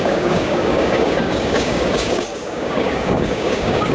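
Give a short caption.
Passenger train running, heard from an open coach doorway.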